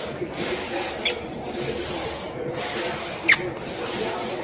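A hand rubbing and smoothing an adhesive plastic overlay sheet down onto a wooden pinball playfield: a rubbing hiss that rises and falls with each stroke. There are two sharp crackles from the plastic sheet, one just over a second in and one about three and a half seconds in.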